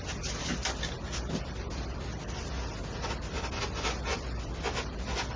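Workbench handling noise, sped up: a quick run of small clicks and rustles from handling leather and tools, with a sharper click about half a second in, over a steady low hum.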